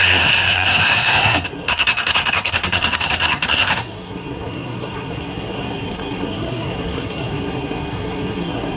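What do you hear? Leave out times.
Long-handled turning tool cutting into a large wooden cylinder spinning on a lathe.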